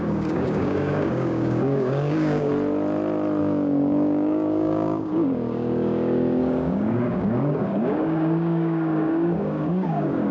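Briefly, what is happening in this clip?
Porsche 911 rally car's flat-six engine revving hard at speed, its pitch climbing and dropping again and again through gear changes and lifts as the car passes.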